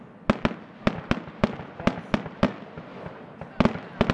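Aerial firework shells bursting in a fireworks display: about a dozen sharp bangs at uneven intervals, several close together, with a short lull in the middle and a quick cluster of bangs near the end.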